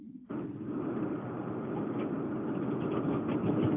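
Steady, even background noise carried over a telephone line from a caller's open microphone, starting about half a second in.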